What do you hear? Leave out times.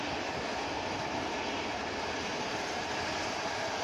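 Freight train of open-top gondola wagons passing close by.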